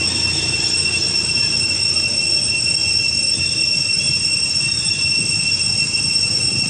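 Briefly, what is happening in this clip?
Steady, high-pitched insect drone holding two constant tones, over a low rumble like wind or handling noise.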